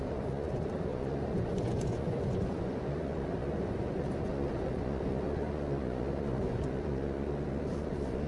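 Suzuki Jimny JB64's 658 cc turbocharged three-cylinder engine and tyre noise, heard from inside the cabin while driving steadily at town speed.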